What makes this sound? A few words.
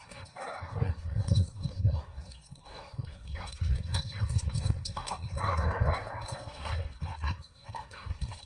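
dog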